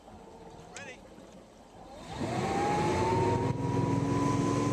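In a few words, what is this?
motorboat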